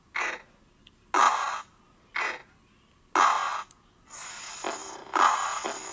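A slowed-down voice repeating the letter C's hard /k/ sound as breathy 'kuh' sounds. They come in pairs, a short one and then a longer one, about every two seconds, with near silence between.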